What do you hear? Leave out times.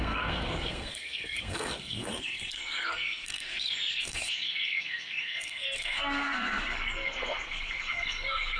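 Outdoor nature soundscape: many birds chirping throughout.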